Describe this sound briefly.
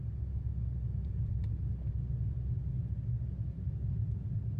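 Steady low rumble of a car driving along a snow-covered road, heard from inside the cabin: engine and tyre noise with a few faint ticks.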